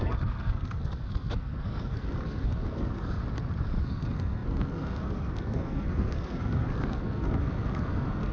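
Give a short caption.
Mountain bike descending fast over dirt and loose gravel. The tyres rumble and crunch on the ground, with scattered knocks from the trail, and wind buffets the camera microphone throughout.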